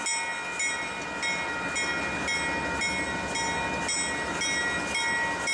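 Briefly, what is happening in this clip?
Union Pacific diesel freight locomotives pulling out.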